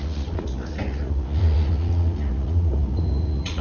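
Automatic blood pressure monitor running a reading: its pump gives a low steady hum as it inflates the arm cuff, a little stronger from about one and a half seconds in, with a short faint high tone and a click near the end.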